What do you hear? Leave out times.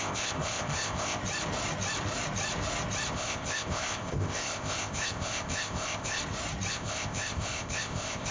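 UV flatbed inkjet printer running, its print carriage with the UV curing lamp sweeping back and forth over the bed.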